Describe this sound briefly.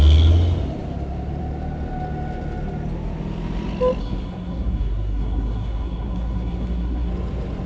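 Riding noise of a Vespa P150S scooter's two-stroke single-cylinder engine running steadily in traffic, heard through a helmet-mounted camera.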